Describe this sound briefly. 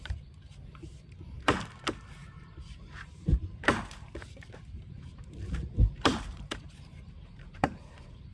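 Vintage felling axe chopping into a knot in a log.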